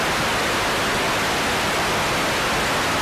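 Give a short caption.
TV static from a television set.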